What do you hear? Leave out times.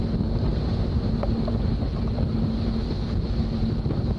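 Steady drone of a work boat's engines and deck machinery, with wind buffeting the microphone.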